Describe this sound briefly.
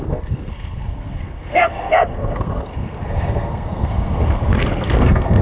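Wind buffeting the microphone of a camera strapped to a running dog's harness.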